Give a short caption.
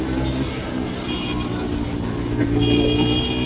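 Motorcycle engine running as the bike rides along.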